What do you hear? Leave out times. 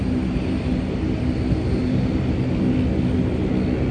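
Boeing 747's four jet engines on landing approach.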